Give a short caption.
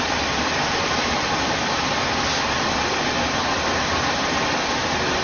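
Steady, even background noise with no distinct events, like a constant hiss or fan-like rush.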